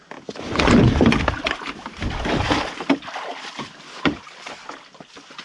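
Sounds of a canoe being handled on the water: a loud rushing, splashy noise, then a few sharp knocks that fade away.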